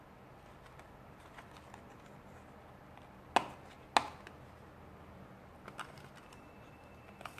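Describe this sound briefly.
A small cardboard blind box being opened and its foil blind bag torn and crinkled by hand. There are two sharp snaps early on.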